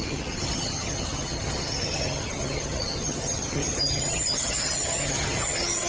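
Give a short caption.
Outdoor morning ambience: a steady low rumble on the phone's microphone, with small birds chirping in short, scattered calls throughout.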